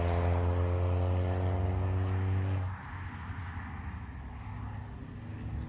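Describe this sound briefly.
Race car engines running on a circuit.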